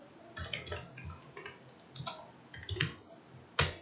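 Computer keyboard typing: a faint, irregular run of keystroke clicks.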